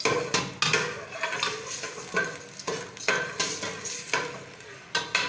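A cooking spoon stirring in a stainless steel pot, knocking and scraping against the metal in irregular strokes about twice a second, while garlic fries in the hot oil with a light sizzle.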